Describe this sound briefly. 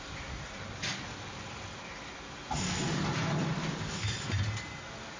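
Vertical form-fill-seal packing machine cycling.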